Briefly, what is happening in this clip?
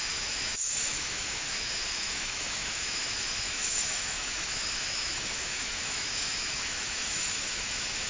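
Rainforest insects: a steady high-pitched drone.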